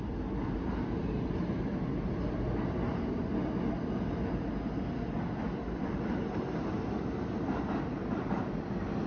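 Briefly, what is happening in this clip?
R46 subway train pulling out of the station.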